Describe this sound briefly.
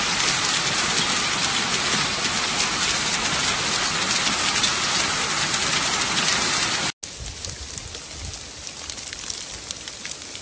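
Heavy rain mixed with hail pouring down in a steady rush.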